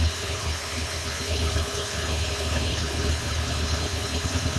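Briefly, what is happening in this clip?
Bajaj electric hand mixer running steadily, its beaters creaming butter and icing sugar in a glass bowl.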